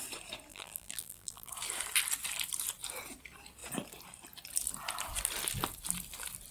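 Close-miked eating sounds: crunchy chewing of a crumb-fried ball stuffed with macaroni and cheese, with a bite into a burger near the end.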